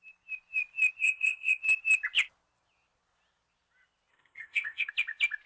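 A bird calling: a quick series of about ten evenly spaced whistled notes, about four a second, then a shorter series of about five notes near the end.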